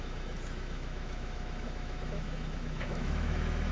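Compact excavator's diesel engine running steadily, then revving up and growing louder about three seconds in as the machine is set to drive off on its tracks.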